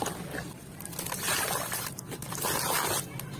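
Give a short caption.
Gritty chunks crumbled and squeezed by hand in a tub of muddy water: wet grit crackles and water sloshes in irregular bursts.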